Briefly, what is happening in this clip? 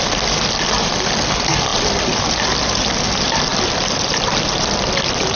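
Pork tenderloin frying in hot oil in a stainless steel frying pan: a steady sizzle full of fine crackles.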